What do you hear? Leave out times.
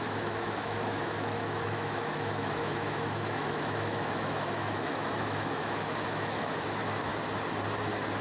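Steady hum of running machinery.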